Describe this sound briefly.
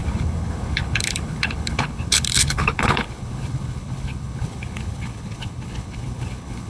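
Hand socket ratchet clicking in short, uneven runs as it backs off the nuts on an alternator's rear cover, with pauses between runs.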